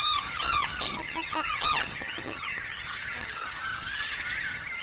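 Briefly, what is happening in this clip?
Many birds calling at once in a dense chorus of chirps and whistles.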